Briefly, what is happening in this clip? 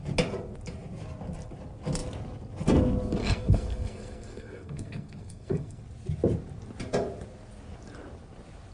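Scattered metallic clinks and knocks of a hand tool and parts against a washing machine's sheet-metal base and motor mount.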